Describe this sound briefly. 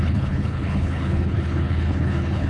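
Tractor engine running steadily under ploughing load, heard from inside the cab.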